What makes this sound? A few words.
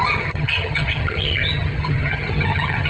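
budgerigar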